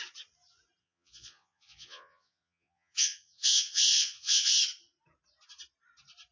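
Black francolin calling: four loud, harsh, rasping notes in quick succession a little past the middle. Fainter short chirps of small birds come before and after.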